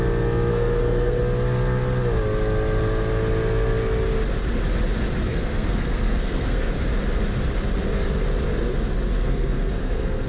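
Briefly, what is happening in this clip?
Naturally aspirated car with a 10R80 ten-speed automatic, heard from inside the cabin.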